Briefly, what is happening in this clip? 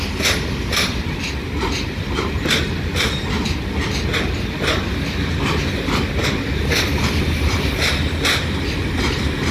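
Freight train of container flat wagons rolling past, with a steady rumble and a run of sharp clicks from the wheels passing over rail joints.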